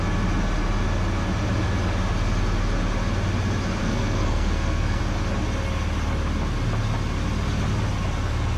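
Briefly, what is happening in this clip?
Ride-on miniature railway locomotive running steadily along the track through a tunnel: a loud, even low rumble from the engine and wheels with faint steady whines above it.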